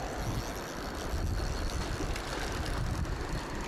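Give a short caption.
Mountain creek water rushing steadily over rocks.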